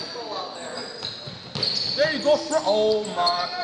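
A basketball bouncing and sneakers squeaking on a hardwood gym floor, with spectators' voices echoing in the hall during the second half, including a call of "Oh my...".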